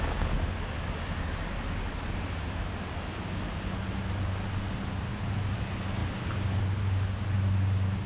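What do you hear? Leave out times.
Wind buffeting the microphone: a steady rumbling hiss.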